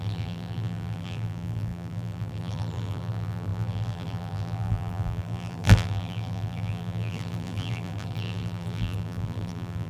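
Birds chirping over a steady low rumble, with a single sharp knock about five and a half seconds in.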